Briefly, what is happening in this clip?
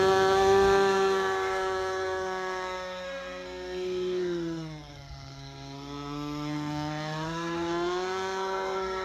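NGH GT9 PRO 9cc two-stroke gasoline engine with an APC 12.25x3.75 propeller, running in flight on an RC trainer plane.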